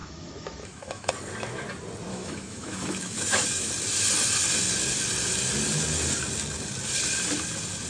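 Chopped onion sizzling in hot oil in an aluminium pressure cooker pan as it is sautéed and stirred with a spatula. There are a couple of sharp taps about a second in, and the sizzle grows louder about three and a half seconds in.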